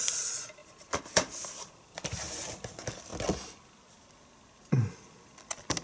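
Plastic DVD cases clicking and knocking together as they are handled, with short rustles of the cellophane wrapping.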